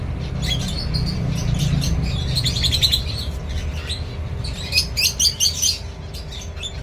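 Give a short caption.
Two puppies eating soaked, mashed dog food from a steel bowl: rapid wet smacking and lapping clicks of chewing.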